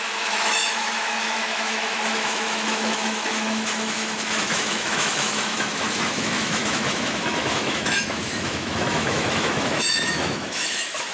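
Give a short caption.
Freight train rolling past at close range.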